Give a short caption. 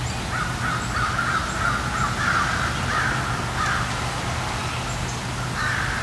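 Birds calling in repeated bouts of short calls, over a steady low hum.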